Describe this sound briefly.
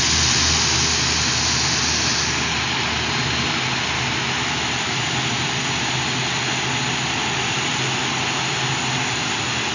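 Cessna 172 single-engine propeller plane at takeoff power, its engine and propeller drone receding as it climbs away.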